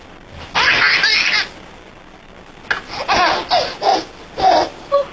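A baby laughing: a fit of laughter about a second in, then a run of short, separate laughs from about three seconds in.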